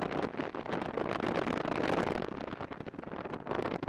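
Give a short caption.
Riding on a BMW F650 motorcycle: wind rushing and buffeting over the microphone with the engine running underneath.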